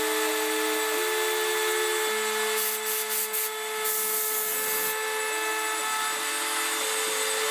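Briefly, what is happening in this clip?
Homemade CNC router milling a pine board.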